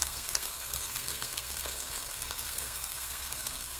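Sliced okra and onion sizzling in hot oil in a kadhai: a steady frying hiss with scattered small crackles.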